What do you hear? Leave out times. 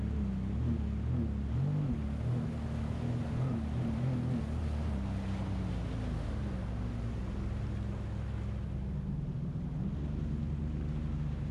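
Personal watercraft (jet ski) engine running under way.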